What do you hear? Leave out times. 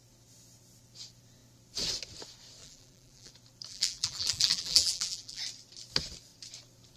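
A kitten scratching and clawing at the cardboard of a soda-can box from inside, in irregular bouts of scratchy rustling and clicks with short pauses between.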